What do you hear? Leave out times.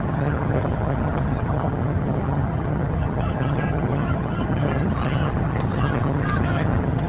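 Open-air ambience at a soccer field: a steady low background rumble, with faint distant shouts from players on the pitch.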